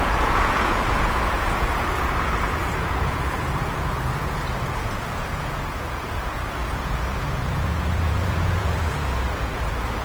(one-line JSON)
{"title": "berlin wall of sound-axel springer building. j.dickens 140909", "latitude": "52.51", "longitude": "13.40", "altitude": "35", "timezone": "Europe/Berlin"}